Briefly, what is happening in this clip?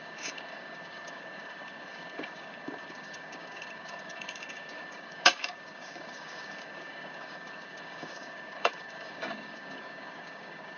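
Eating sounds of a mukbang with Indomie Mi Goreng fried instant noodles.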